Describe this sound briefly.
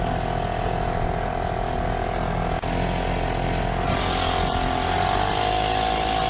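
Vintage Elgin two-stroke outboard motor running steadily under way.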